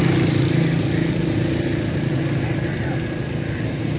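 Steady low engine hum of a motor vehicle running nearby, slowly fading, over faint outdoor noise.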